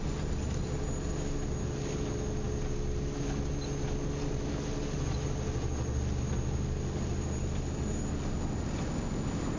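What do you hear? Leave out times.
Heavy truck's diesel engine running steadily at a constant pitch as the truck drives along, heard from inside the cab over a haze of road noise.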